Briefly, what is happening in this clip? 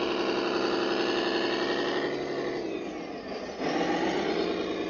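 Radio-controlled scale trucks driving, their motor sound rising and falling in pitch with the throttle.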